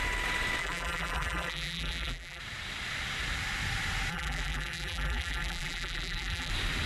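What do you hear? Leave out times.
Wind rushing over a helmet-mounted GoPro's microphone during a freefall parachute jump, a steady rushing noise with a deep rumble.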